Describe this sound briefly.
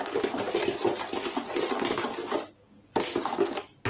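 A spoon stirring kefir in a plastic bowl.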